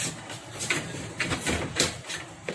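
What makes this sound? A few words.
metal frame rail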